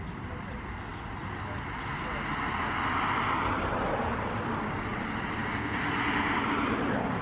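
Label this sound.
street traffic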